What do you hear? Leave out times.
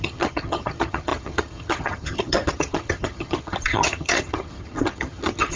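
Biting and chewing a chocolate-coated ice cream bar with a crunchy, nut-studded shell: a dense run of crackling crunches as the chocolate coating breaks.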